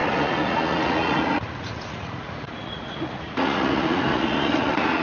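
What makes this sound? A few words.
traffic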